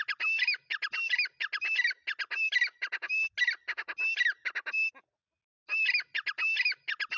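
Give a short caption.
Grey francolin calling.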